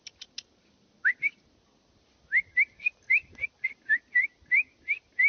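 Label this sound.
whistling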